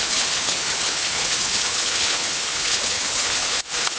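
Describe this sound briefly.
A loud, steady hiss.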